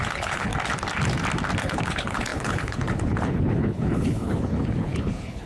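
Audience applauding, a dense patter of clapping that dies away a little over halfway through.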